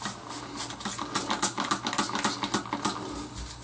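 Fingertips scrubbing shampoo into a wet scalp through freshly installed sisterlocks: a faint, irregular crackle of small wet clicks, several a second, busiest in the middle.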